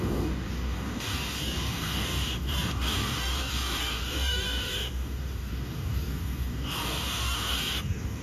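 A cat meowing: long, drawn-out, wavering meows, then a shorter one near the end, over a steady low rumble.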